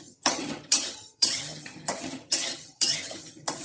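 Spatula scraping and stirring sesame seeds as they dry-roast in a large steel kadhai, a rhythmic scrape of seeds against the metal pan about twice a second.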